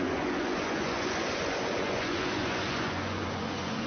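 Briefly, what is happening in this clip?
Motorcycle engine running hard and revving continuously as it circles the wall of death, very loud and unbroken.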